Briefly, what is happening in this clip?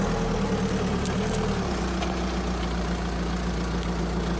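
Van engine running steadily as the van is driven forward and back a few metres on snow chains, so that the newly fitted chains settle and can be tightened.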